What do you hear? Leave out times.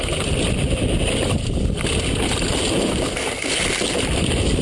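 Mountain bike descending a dry dirt trail at speed: wind buffeting the helmet-mounted camera's microphone and tyres rumbling over dirt, swelling and easing with the terrain, with scattered short knocks and clicks from the bike.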